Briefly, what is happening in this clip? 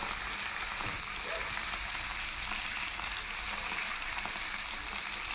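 A whole rat frying in hot oil in a non-stick frying pan: a steady sizzle, with chopsticks turning the meat in the pan now and then.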